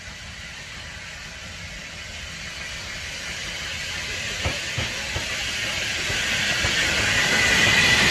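Saddle tank steam locomotive hauling coaches, approaching and drawing level, growing steadily louder: a low rumble from the train, a few sharp knocks about halfway, and a hiss of steam building near the end as the engine comes alongside.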